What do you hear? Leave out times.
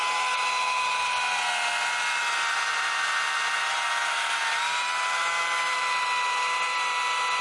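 Two-stroke chainsaw running at high revs while cutting into a thick pine trunk. Its pitch sags and dips several times as the chain bogs down under load, showing the saw struggling to cut the pine.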